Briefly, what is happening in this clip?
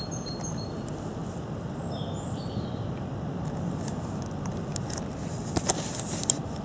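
Outdoor garden ambience.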